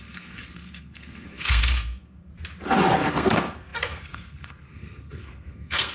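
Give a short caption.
Kitchen handling sounds.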